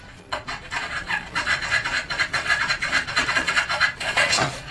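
Tungsten-carbide-coated wire saw scraping against the ceramic tile as it is worked through a drilled hole. From about a second in there is a fast run of rasping strokes, louder toward the end.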